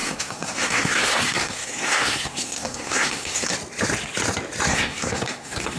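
Close rustling and crinkling with many irregular light clicks and knocks: hands at work cleaning a watercolour palette and handling paper and waste.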